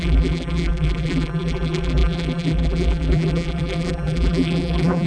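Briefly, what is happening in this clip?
Small motorcycle engine running steadily while riding, with wind rushing over the microphone.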